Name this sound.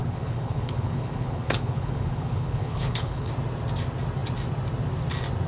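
Lego pieces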